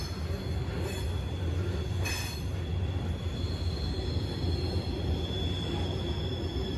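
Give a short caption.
Norfolk Southern freight cars rolling over a railroad bridge overhead: a loud, steady low rumble with a steady wheel-squeal tone.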